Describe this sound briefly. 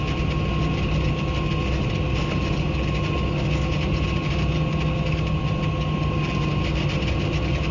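Steady engine drone heard inside a farm machine's cab.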